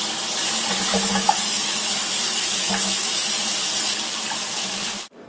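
Water running steadily, a even rushing hiss, stopping abruptly a little over five seconds in.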